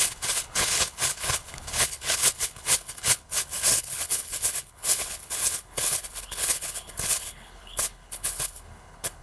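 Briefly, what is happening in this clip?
Small firework novelty lit off.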